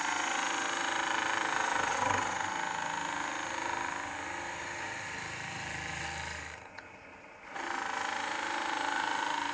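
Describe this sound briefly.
Robert Sorby ring tool cutting into green end-grain wood spinning on a lathe: a steady rasping, hissing cut that comes in three long passes. Between the passes there are short breaks where only the lathe's quieter running is heard.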